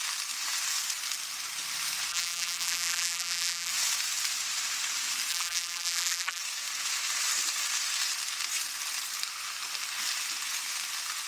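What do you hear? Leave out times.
Chopped green beans sizzling steadily in hot oil in a steel wok over a wood fire while they are stirred.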